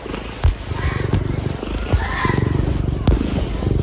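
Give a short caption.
Domestic cat purring right at the microphone, a low rumble that swells and fades with each breath. A few sharp knocks cut in.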